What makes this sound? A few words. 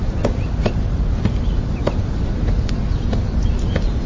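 room tone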